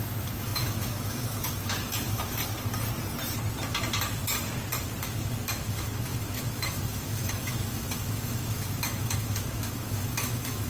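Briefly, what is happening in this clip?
Garlic fried rice sizzling on a steel teppanyaki griddle while spatulas chop and scrape through it against the metal plate, with frequent sharp clicks, over a steady low hum.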